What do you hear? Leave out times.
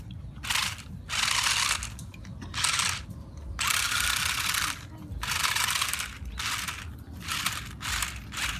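Toy RC stunt car's small electric motors and gearboxes whirring in repeated stop-start bursts as it drives and spins on its mecanum roller wheels.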